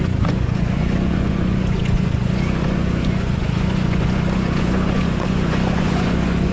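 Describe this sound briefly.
Motorcycle engine running steadily on a rough dirt track, with a few short knocks from the bike over the bumps.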